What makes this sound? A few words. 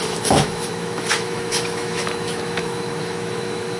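hum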